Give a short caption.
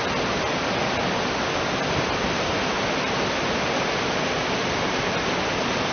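Ryuzu Falls, a cascade waterfall edged with ice, rushing steadily over rock.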